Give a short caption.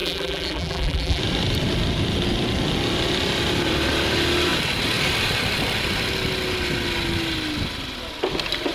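Honda Super Cub C50's small four-stroke single-cylinder engine running under way, its note rising and falling as the rider opens and closes the throttle.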